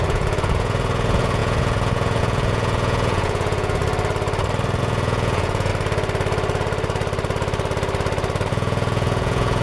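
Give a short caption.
Small engine of a homemade mini tractor running steadily.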